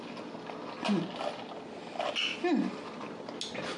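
A woman humming "mm" twice in appreciation as she tastes boba milk tea, each hum sliding down in pitch. There is a short click shortly before the end.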